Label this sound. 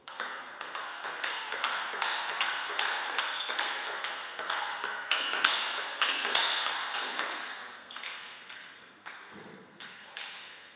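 table tennis ball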